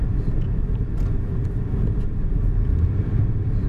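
Taxi cab cabin noise while driving: a steady low rumble of engine and tyres on the road, with a few faint ticks.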